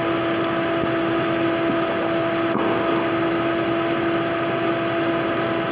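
Steady hum with a hiss underneath, and one sharp click about three seconds in. The clipping-detector tweeter gives no sound.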